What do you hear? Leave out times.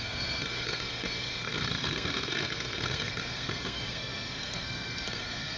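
Conner Peripherals CFS850A 3.5-inch hard drive (two platters, 3600 RPM) spinning with a loud, steady whine, overlaid with irregular bursts of head-seek chatter and clicks as the drive is read and written by the operating system.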